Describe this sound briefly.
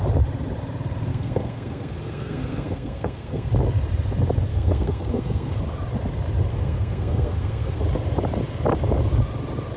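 Motorbike riding along a bumpy dirt road: a steady low engine and road rumble with wind buffeting the microphone, and scattered knocks and rattles from the bumps.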